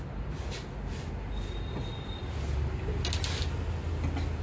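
Hands brushing and smoothing cloth flat on a cutting table in a few short swishes, then a wooden tailor's L-square picked up with a brief clatter a little past three seconds in, over a steady low hum.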